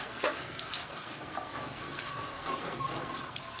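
A hand-held duster wiping a whiteboard in quick repeated strokes, each stroke a short rubbing squeak. Under the strokes runs a faint thin whine that slowly falls in pitch.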